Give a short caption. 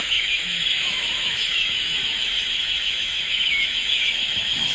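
Birds chirping in short, scattered calls.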